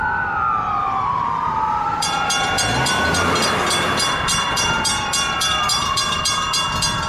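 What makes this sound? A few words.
crossing bell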